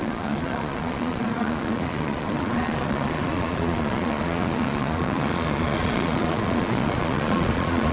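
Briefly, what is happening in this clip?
N700-series Shinkansen train running into the platform as it slows to stop: a steady rushing rumble of the passing cars that grows gradually louder, with a constant low hum underneath.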